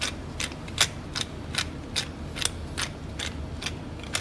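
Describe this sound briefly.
Hand pepper mill grinding pepper.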